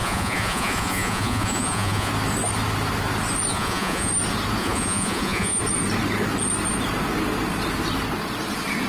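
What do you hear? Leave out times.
Class 170 Turbostar diesel multiple unit pulling away.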